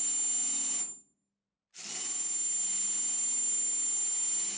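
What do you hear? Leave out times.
Cordless drill boring holes through a steel angle bar.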